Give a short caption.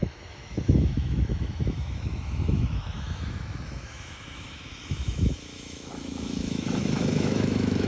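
Saito 125a four-stroke glow engine of a radio-controlled Christen Eagle II biplane, turning a 16x6 prop, running at low throttle as the model lands and taxis in. It grows louder as the plane nears.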